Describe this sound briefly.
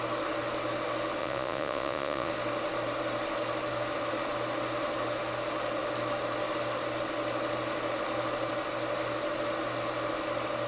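30-watt fiber laser engraver running as it marks lettering into an AR-15 lower receiver: a steady machine hum with a high hiss.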